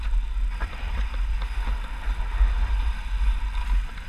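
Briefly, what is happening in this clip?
Skis sliding and scraping over snow on a downhill run, with wind buffeting the camera microphone.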